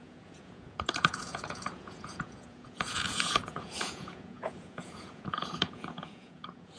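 Handling noise from a handheld camera carried while walking: irregular soft clicks and rustles, starting about half a second in, over a faint steady hum.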